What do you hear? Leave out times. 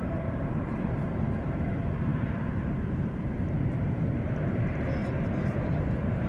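Boeing 787 jet engines at takeoff thrust during the takeoff roll.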